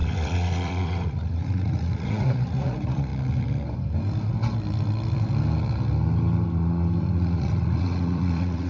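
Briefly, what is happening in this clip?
Several demolition derby cars' engines running and revving hard together, their pitch rising and falling as drivers push and ram.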